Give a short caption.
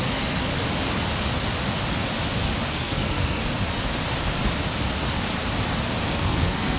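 Cantabrian Sea waves breaking on rocks.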